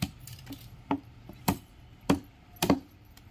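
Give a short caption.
Steel meat cleaver chopping mutton on a wooden log chopping block.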